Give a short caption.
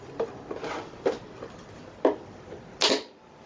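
Pneumatic brad nailer firing nails into MDF panels.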